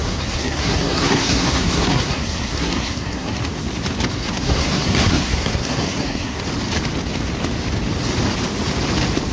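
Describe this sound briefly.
Clear plastic sheeting of a pole tent crackling and flapping as gusty wind buffets it, over a heavy rumble of wind on the microphone.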